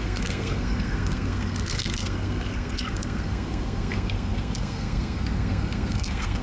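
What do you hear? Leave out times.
Close-up eating sounds of a person biting, crunching and sucking on pieces of cooked crab shell and legs.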